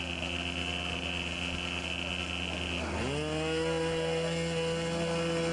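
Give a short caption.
Model aircraft engine running at a steady speed.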